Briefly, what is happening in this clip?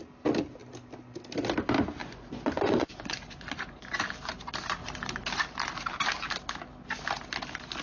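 Plastic skincare bottles and jars clicking and knocking one after another as they are set down on shelves and into a small skincare fridge.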